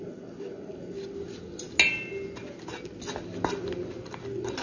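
Metal spoon stirring besan (gram-flour) batter in a stainless steel bowl, scraping and clinking against the bowl. One sharp, ringing clink comes about two seconds in, with a few lighter clinks later.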